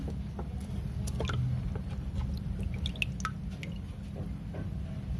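Water dripping and splashing into a shallow plastic tub as a hand lifts a baby turtle out of it: a scatter of small irregular drips and splashes.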